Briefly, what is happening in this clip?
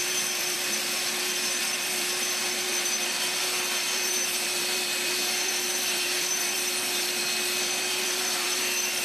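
Right-angle grinder with a diamond wheel grinding paint off a concrete wall, its dust shroud drawing through a running vacuum. A steady, even grinding with a constant whine.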